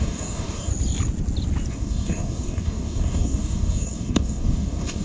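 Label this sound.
water splashing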